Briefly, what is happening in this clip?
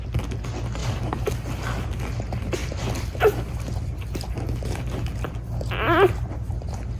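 Wet licking and suckling mouth noises as a mother dog licks her newborn puppies while they nurse.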